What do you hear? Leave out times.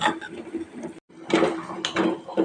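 A spoon scraping and clinking against metal cookware as cooked ghee rice is stirred and turned, in irregular scrapes and knocks.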